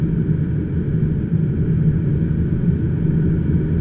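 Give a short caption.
Steady rush of air over the canopy and through the cockpit of an HK-36 Dimona motor glider gliding with its engine stopped and propeller standing still.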